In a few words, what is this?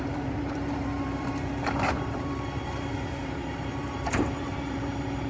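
garbage truck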